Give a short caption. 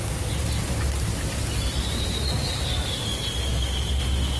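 Outdoor ambience with a thin, high insect call.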